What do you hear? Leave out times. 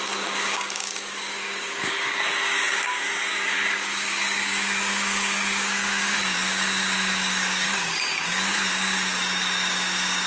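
Hydraulic torque pump starting up and running with a steady hum, driving a hydraulic torque wrench that is tightening a nut on a BOP spool flange.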